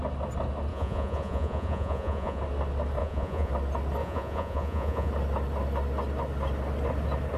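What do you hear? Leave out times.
Heavy diesel earthmoving machinery running steadily.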